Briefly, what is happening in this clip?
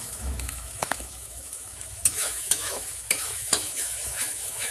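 Masala gravy sizzling in a kadai, freshly thinned with hot water.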